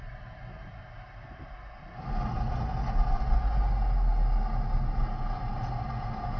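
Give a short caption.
Inside a moving car.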